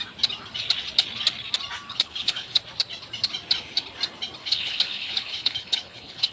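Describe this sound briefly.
Black-crowned night heron nestlings begging: a rapid, steady ticking chatter of sharp clicks, with a few faint short squeaky calls.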